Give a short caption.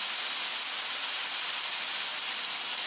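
Balado chili sauce sizzling and bubbling in a wok around two pieces of fried fish, a steady hiss. It is simmering down so the seasoning soaks into the fish.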